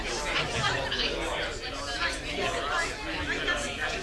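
Many people chatting at once, a steady hubbub of overlapping voices with no single speaker standing out.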